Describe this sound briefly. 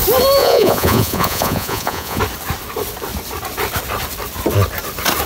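Dog panting.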